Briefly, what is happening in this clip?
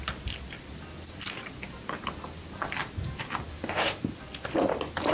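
Close-miked eating sounds of seafood being bitten and chewed, with many short, irregular clicks and crackles.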